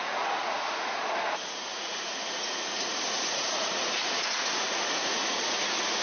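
Steady machinery noise in a locomotive repair workshop. It changes abruptly about one and a half seconds in, after which it carries a thin high whine and a short hissing burst about four seconds in.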